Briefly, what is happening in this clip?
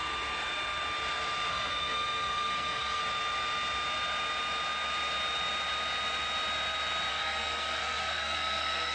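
Westinghouse J34 turbojet running at part throttle: a high turbine whine over rushing air, its pitch slowly rising.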